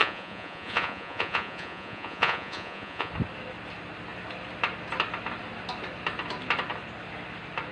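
Black slotted spatula knocking and scraping against a stainless steel pan while stirring pork hock in its sauce: irregular sharp clicks, with one dull thump a little past three seconds in.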